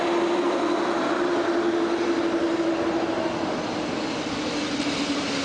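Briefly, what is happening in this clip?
PKP class EP07 electric locomotive pulling away and accelerating past.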